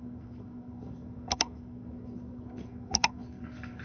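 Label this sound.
clicks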